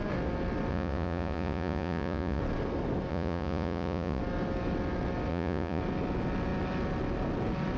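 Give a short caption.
Yamaha MT-09's inline three-cylinder engine through an imitation Akrapovic exhaust, cruising steadily.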